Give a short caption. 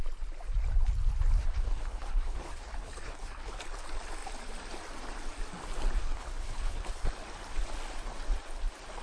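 Gusting wind buffeting the microphone as an uneven rumble, over small waves lapping at the lakeshore.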